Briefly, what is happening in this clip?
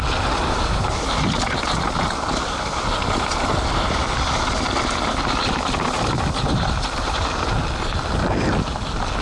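Mountain bike descending a downhill trail at speed: wind buffeting the microphone over tyres rolling on dirt, with occasional knocks from the bike over rough ground.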